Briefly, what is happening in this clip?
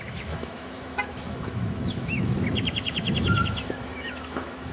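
Open-air ambience.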